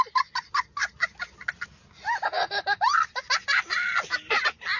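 A young child laughing hysterically: a rapid string of short, high-pitched laughs for the first two seconds, then longer squealing laughs that rise and fall in pitch.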